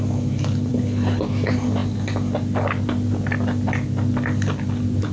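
Close-up chewing of soft fried eggplant: irregular wet smacks and small mouth clicks a few times a second, over a steady low hum.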